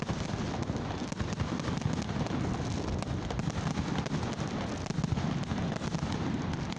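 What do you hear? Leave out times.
Many aerial fireworks going off at once: a dense, continuous crackle of bangs and bursts with no pause.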